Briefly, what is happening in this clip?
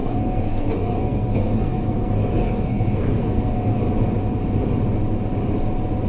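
John Deere 7610 tractor's diesel engine running steadily, pulling a New Holland 315 small square baler that is baling grass. A steady tone runs over the engine drone.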